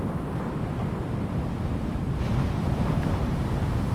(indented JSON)
{
  "title": "Nantian Coast, 達仁鄉上南田 - the waves and Rolling stones",
  "date": "2018-03-28 08:27:00",
  "description": "Chicken crowing, Bird cry, Sound of the traffic, Sound of the waves, Rolling stones\nZoom H2n MS+XY",
  "latitude": "22.28",
  "longitude": "120.89",
  "altitude": "3",
  "timezone": "Asia/Taipei"
}